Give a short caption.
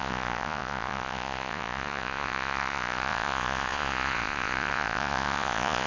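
Road traffic noise.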